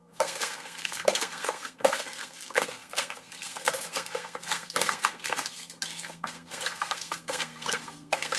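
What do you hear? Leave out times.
Pieces of raw blue crab shell clattering and crunching as a spoon stirs them through thick seasoning paste in a plastic basin.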